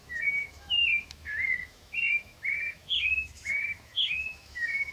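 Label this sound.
bird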